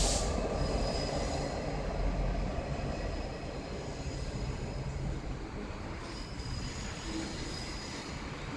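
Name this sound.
coal train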